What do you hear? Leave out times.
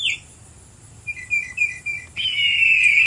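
Small birds chirping in rapid trills.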